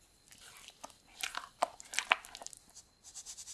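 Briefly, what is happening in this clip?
Silicone spatula folding flour into thick cake batter in a glass bowl: irregular sticky squelching and scraping strokes.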